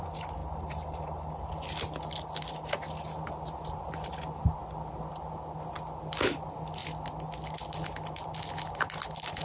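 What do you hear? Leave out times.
Slime being squeezed out of plastic piping bags and worked by hand.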